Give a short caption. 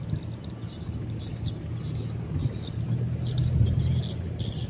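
Insects chirping in irregular high-pitched trills over a low steady hum.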